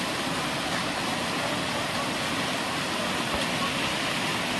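Fast-flowing river water rushing in a steady, even noise.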